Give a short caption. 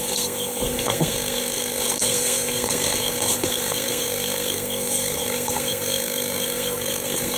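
Steady faint electrical hum over low hiss, broken by a handful of light, sharp clicks and knocks scattered through.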